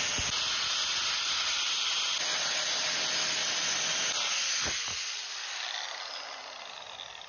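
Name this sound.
grinder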